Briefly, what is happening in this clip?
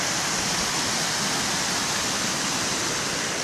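Water rushing and splashing over low, stepped rock ledges of a small waterfall.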